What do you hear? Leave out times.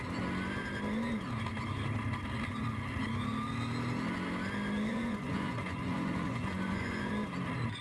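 Dacia Duster No Limit hill-climb race car at full throttle on gravel, its engine note climbing and dropping again and again through gear changes and corners.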